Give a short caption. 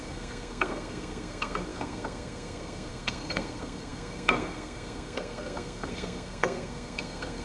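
Light, irregular clicks of an open-end wrench on a brass fuel fitting as it is turned and repositioned, tightening the fitting into the carburetor.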